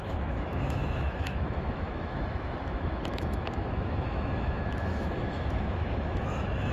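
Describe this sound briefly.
Wind buffeting the phone's microphone outdoors.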